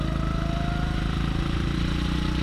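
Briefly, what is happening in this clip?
Kart engine heard on board, running hard under the driver.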